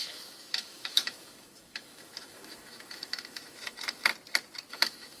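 Scattered light clicks and taps of hands handling the hard disk drive and its metal mounting inside an opened all-in-one computer, coming thicker in the second half.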